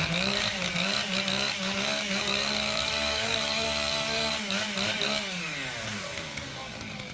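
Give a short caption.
STIHL chainsaw running at full throttle.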